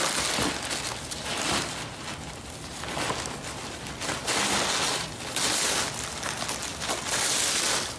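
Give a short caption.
Tissue paper and a foil gift bag rustling and crinkling in short irregular bursts as a pet rabbit noses into them and tugs the paper out.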